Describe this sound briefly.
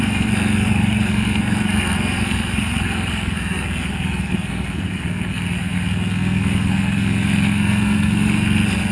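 Buell XB12S's air-cooled V-twin engine running at road speed, with wind and road noise.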